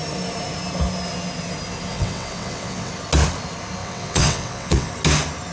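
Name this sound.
knocking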